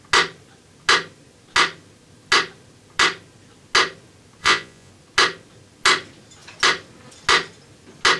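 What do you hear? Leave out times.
Mechanical pyramid metronome ticking steadily, about 85 beats a minute.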